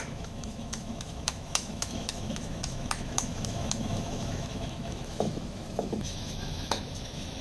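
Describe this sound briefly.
Hands rubbing and patting together, with light slaps at an irregular pace, over a steady low background rumble.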